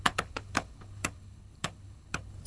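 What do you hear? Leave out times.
A series of about twenty sharp, irregularly spaced clicks over a faint low steady hum.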